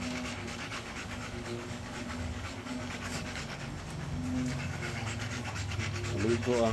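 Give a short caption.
Siberian husky panting rapidly and steadily while trotting on a running treadmill, over the steady hum and rub of the treadmill's motor and belt.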